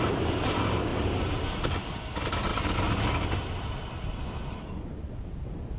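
The petrol V8 of a ZIL-131 army truck running briefly, then dying away about four and a half seconds in; it does not keep going, so another start has to be tried.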